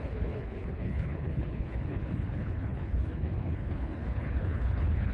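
Steady rumble of wind buffeting the microphone, mixed with distant jet aircraft engine noise from across the airfield.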